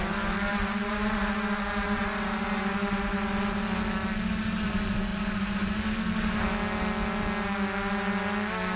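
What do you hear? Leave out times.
F450 quadcopter's electric motors and propellers buzzing steadily in flight, the pitch drifting a little up and down as the motors speed up and slow.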